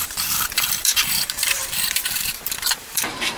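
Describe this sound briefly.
Rusty steel clamp parts handled on a wooden workbench.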